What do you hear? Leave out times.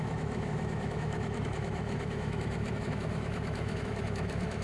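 Small outboard motor running steadily at low throttle, pushing a dinghy along.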